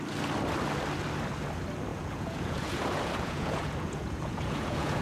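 Wind buffeting the microphone over small waves lapping in shallow water, with the noise swelling and easing every couple of seconds.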